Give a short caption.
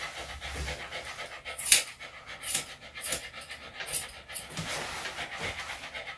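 Senior Bichon–Shih Tzu dog panting, with short sharp snips of grooming scissors as the hair around its paw is trimmed.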